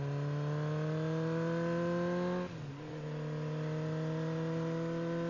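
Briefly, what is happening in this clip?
Motorcycle engine accelerating through the gears.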